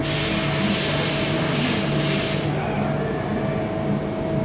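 A burst of compressed-air hiss lasting about two and a half seconds, starting just after the start, over a steady machine hum with a constant whining tone.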